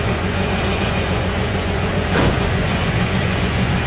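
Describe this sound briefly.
1989 Dodge D100 pickup's engine idling steadily while the truck is eased back into place.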